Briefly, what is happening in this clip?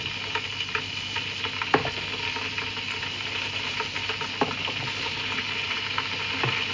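Food sizzling and simmering in a lidded pan on a gas hob, a steady hiss that slowly grows louder.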